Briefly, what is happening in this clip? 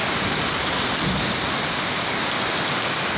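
Heavy rain pouring down steadily, an even, dense hiss.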